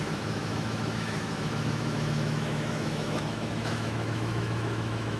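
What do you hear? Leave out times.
Pickup truck's V8 engine idling steadily through a muffler-deleted exhaust pipe.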